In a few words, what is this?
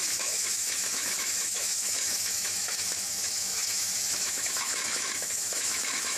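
pan stirring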